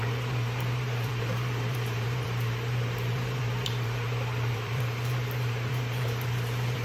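Steady low hum of room tone, with a faint click about three and a half seconds in.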